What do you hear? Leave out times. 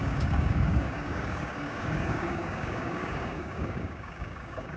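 Lehman ZL936GK wheel loader's diesel engine running steadily, rising in pitch and loudness at times as the hydraulic log grapple works.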